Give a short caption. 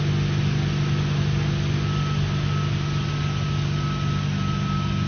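Steady hum from a stationary V-set double-deck electric train standing at the platform.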